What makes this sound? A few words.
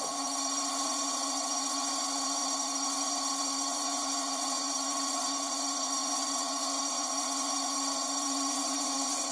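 CNC spindle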